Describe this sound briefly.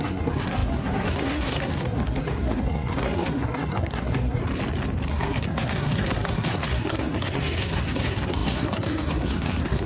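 Jet ski running at high speed over choppy water: a steady engine drone under heavy wind rush on the microphone and water noise.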